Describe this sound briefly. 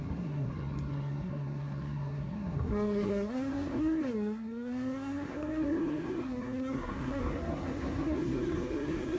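2017 Nissan GT-R's twin-turbo V6 through an Armytrix titanium exhaust, heard from inside the cabin.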